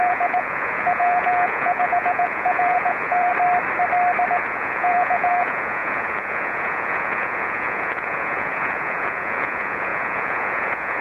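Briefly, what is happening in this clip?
Morse code (CW) signal heard on a ham radio receiver: one steady mid-pitched tone keyed in dots and dashes over loud static hiss.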